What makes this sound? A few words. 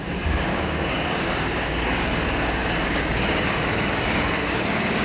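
engine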